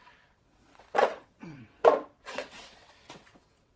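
Tools and hardware being rummaged through and handled: two short clattering knocks about a second apart, then a few lighter clicks.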